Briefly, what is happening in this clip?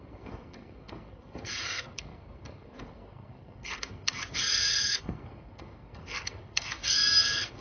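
Canon Autoboy A compact film camera's zoom lens motor whirring in short runs.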